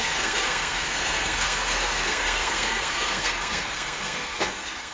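Astron 18-inch stand fan running after repair, a steady whoosh of air with a low hum, fading steadily away. The fan has new bushings, shaft, spacer and capacitor.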